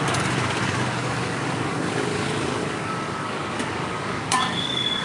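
Steady road traffic noise. About four and a half seconds in, a single sharp metallic clink rings briefly.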